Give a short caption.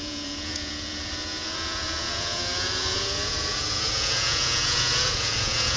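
Four-cylinder racing superbike engines at full race speed, heard from onboard cameras with a rush of wind, the engine note rising and falling with the throttle.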